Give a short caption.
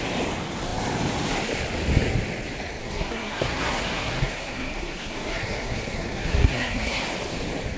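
Small waves washing onto a sandy shore, with wind gusting on the microphone.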